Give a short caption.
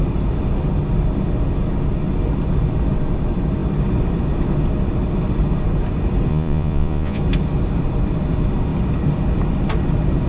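Steady engine and airframe rumble heard inside an Airbus A321-211's cabin, even throughout, with a few sharp clicks scattered through it.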